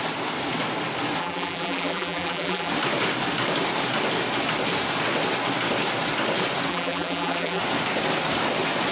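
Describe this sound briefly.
Welltec MailFinisher 120C pressure sealer running inline with an Epson WorkForce printer, feeding, folding and pressure-sealing printed sheets. A steady mechanical running noise with rapid, even clicking and clacking.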